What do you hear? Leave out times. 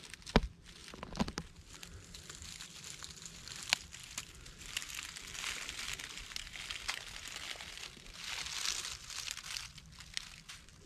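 Footsteps crunching and rustling through dry fallen oak leaves, with a few sharp clicks.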